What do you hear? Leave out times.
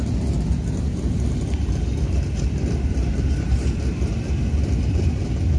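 Several vehicle engines running together in a steady, loud low rumble, from winged 410 sprint cars and the ATVs and utility vehicles moving among them.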